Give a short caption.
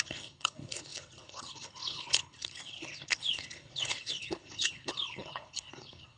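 Close-up chewing and crunching of grilled frog and salad eaten by hand, dense irregular crunches throughout.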